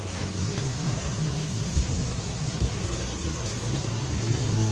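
Steady low background rumble, with two short soft thumps about two and three seconds in.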